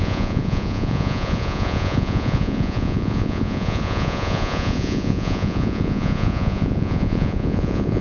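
Steady low rumble of city street traffic with wind buffeting the microphone. Near the end, a short run of about four high-pitched chirps.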